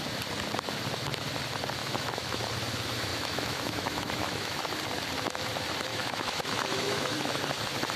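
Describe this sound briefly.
Heavy downpour hissing steadily.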